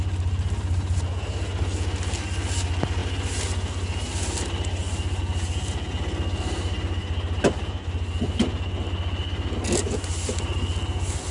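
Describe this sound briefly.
Engine of a Ranger side-by-side utility vehicle idling steadily, with scattered short rustles and clicks over it.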